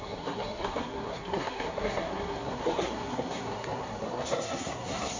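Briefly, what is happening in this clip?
Distant E655 "Nagomi" train pulling away from a station: a steady low rumble with a few faint clicks scattered through it.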